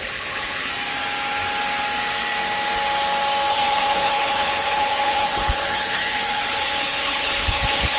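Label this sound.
electric fan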